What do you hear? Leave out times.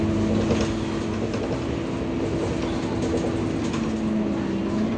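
Inside a Euro IV Scania city bus on the move: the diesel engine and drivetrain drone with a steady whine.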